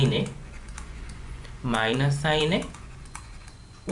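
Light tapping clicks of a stylus writing on a tablet, between two short phrases of a man's voice.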